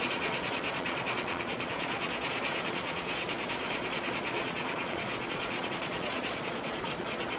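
Colorless blender marker tip rubbed back and forth over layered colored pencil on paper, a faint, steady scratchy rubbing in quick, even strokes as the solvent blends the pencil layers.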